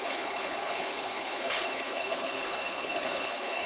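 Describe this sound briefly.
Doosan CNC lathe running with a steady machine hum and a thin high whine.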